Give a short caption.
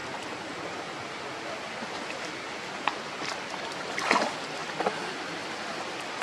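Outdoor ambience beside still water.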